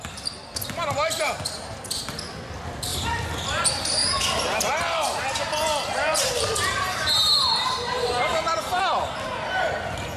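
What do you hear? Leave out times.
Basketball game sounds in a reverberant gymnasium: a ball bouncing on the hardwood court amid overlapping shouting voices of players, coaches and spectators.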